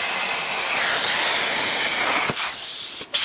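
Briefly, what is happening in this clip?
Hynade 80-amp plasma cutter on a CNC table cutting steel diamond plate: the plasma arc and its air blast give a steady loud hiss.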